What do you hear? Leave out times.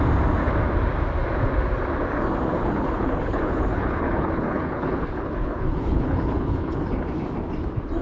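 Dualtron Thunder electric scooter riding along a rough lane: steady wind noise on the microphone and tyre rumble, with a faint hub-motor whine that drifts up and down in pitch with speed.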